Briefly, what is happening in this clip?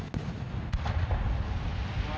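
Aerial fireworks shells bursting overhead: about half a dozen sharp booms at uneven intervals, over a steady low rumble.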